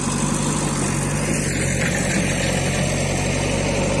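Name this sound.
tractor engine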